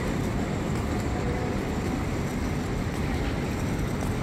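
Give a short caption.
Steady city background noise: an even, low rumble of distant traffic.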